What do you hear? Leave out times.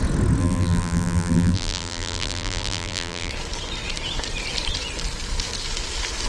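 Wind buffeting the microphone of a camera on a moving bicycle gives a heavy low rumble.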